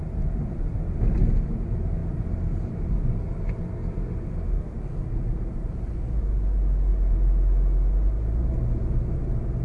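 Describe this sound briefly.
Cabin sound of a 2016 VW Golf VII GTI Performance's 2.0-litre turbocharged four-cylinder engine pulling steadily at country-road speed, under a deep rumble of tyres and road.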